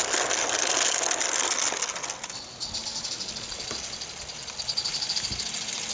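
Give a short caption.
Garden-scale model train running along its track.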